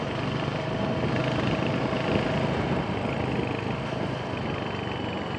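Royal Enfield Hunter 350's single-cylinder engine running steadily as the motorcycle rides along, mixed with road and wind noise, picked up by an earphone microphone inside the rider's helmet.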